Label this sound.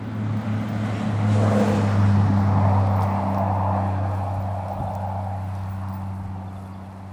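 engine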